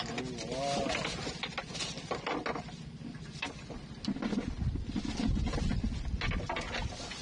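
Scattered clicks and knocks of fishing gear being handled, with heavier low thuds around four and a half to six and a half seconds in. A short pitched call rises and falls about half a second in.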